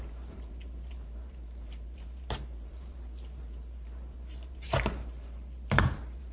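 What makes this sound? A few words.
frying food, forks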